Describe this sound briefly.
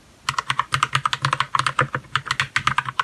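Typing on a Royal Kludge RK61 mechanical keyboard with lubed red linear switches and stabilizers lubed with Krytox 205g0.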